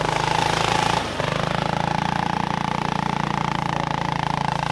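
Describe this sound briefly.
Small single-cylinder 199cc diesel engine with an RBH31 turbocharger driving a go-kart under throttle, its pitch rising and falling as it revs, with the turbo spooling up, not crazy loud. The sound breaks off and restarts a few times as separate runs are joined.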